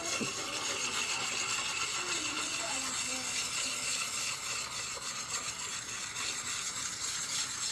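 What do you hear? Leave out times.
Small hand-held hone rubbed back and forth along the flat back of a steel planer blade, a steady scraping rasp as the burr left by grinding is taken off.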